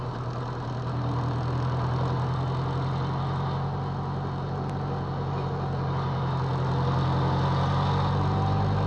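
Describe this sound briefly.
BMW K1200LT motorcycle's inline-four engine running at low road speed, heard from on the bike, its pitch rising and falling with throttle and gear changes.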